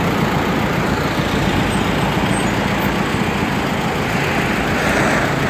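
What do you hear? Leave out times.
Cars and vans of a motorcade passing close by on a city road: a steady, even wash of tyre and engine noise.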